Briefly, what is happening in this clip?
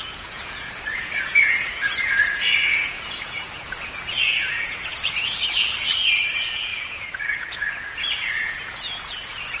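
Eurasian blackbird singing.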